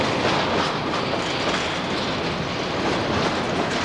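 Freight train rolling past below: a loud, steady noise of steel wheels running over the rails under loaded freight cars.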